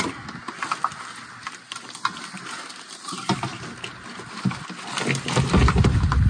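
Engine wiring harness in corrugated plastic loom being handled and pulled into place: scattered plastic clicks, ticks and rustling, with a louder click at the start and a low rumble near the end.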